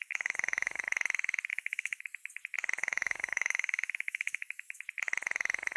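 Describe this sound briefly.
Animal call: a series of trills made of rapid, even pulses.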